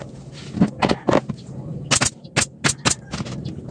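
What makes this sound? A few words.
nailing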